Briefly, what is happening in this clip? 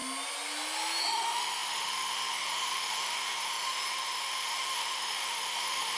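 800 W CNC router spindle spinning up.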